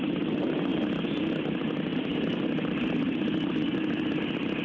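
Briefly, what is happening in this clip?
A motorcycle being ridden at a steady speed, its engine running with a constant loud drone and road rush, heard from on the bike.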